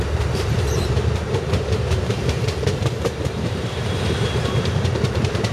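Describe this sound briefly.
Trains on steel rails.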